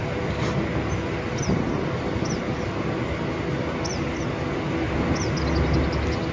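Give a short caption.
A black Ford Mustang's engine running with a low, steady rumble.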